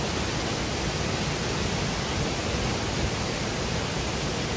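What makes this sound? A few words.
waterfall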